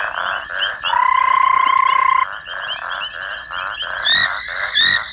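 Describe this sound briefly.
A chorus of several frog species calling at a breeding pond at night: dense trilling and clicking.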